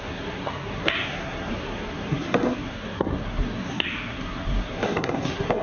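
Pool cue striking the ball and billiard balls clacking together: a series of six or seven sharp knocks spread over the few seconds, over a steady low hum.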